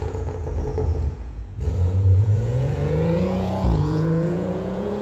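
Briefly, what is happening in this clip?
BMW M135i's 3.0-litre turbocharged straight-six running through a Scorpion cat-back exhaust and decat downpipe.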